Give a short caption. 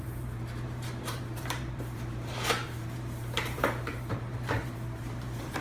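Cardboard camera box being handled and opened.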